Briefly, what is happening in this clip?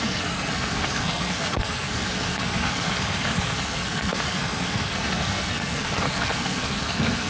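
Steady hiss and crackle of a worn 1940s optical film soundtrack.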